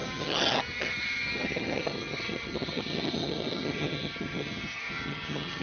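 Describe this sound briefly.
Radio-controlled model airplane flying past, its motor and propeller giving a high, pitched drone.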